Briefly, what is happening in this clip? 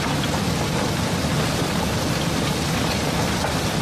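River cobblestones and crushed coal pouring through a barge's unloading opening: a steady, dense clatter of stones knocking and sliding over one another.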